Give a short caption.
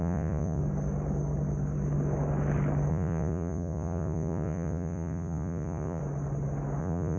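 Boeing AH-64E Apache Guardian attack helicopter flying overhead, a steady low drone of rotor and turbine that slowly fades as it moves off.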